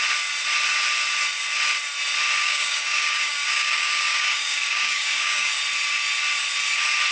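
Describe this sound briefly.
Bench grinder running with a wire wheel while a Zexel diesel injector body is held against it and buffed clean: a steady motor whine under the scratchy hiss of the wire.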